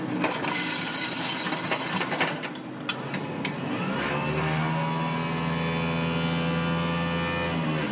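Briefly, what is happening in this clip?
Hydraulic excavator running a vibratory sheet-pile driver attachment on steel sheet piles.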